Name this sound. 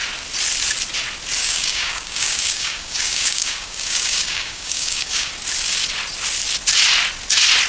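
sand cement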